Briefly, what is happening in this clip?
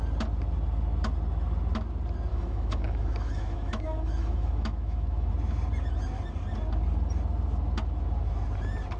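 Off-road vehicle's engine running with a low rumble as it crawls over rock, with frequent sharp clicks and knocks as the body and gear jolt on the rough trail.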